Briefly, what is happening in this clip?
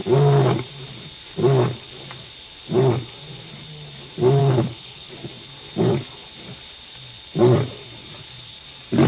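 Several male lions roaring in chorus at night, territorial roars.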